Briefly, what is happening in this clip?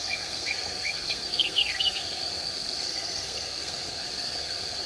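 Dusk wildlife chorus in a marshy meadow: insects drone steadily at a high pitch over a lower frog chorus, while birds call now and then with quick series of chirps and rising whistles.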